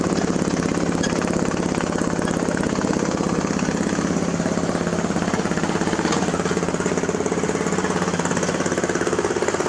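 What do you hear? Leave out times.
Poulan riding mower's engine running steadily and loud through a custom exhaust as the mower drives through flood water, with water splashing off the tires.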